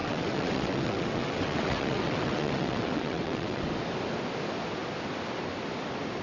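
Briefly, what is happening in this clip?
Ocean surf.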